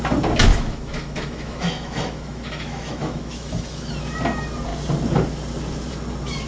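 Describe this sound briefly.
Several house cats meowing over and over, short separate calls from different cats, the hungry calling of a group waiting to be fed. There are two sharp knocks.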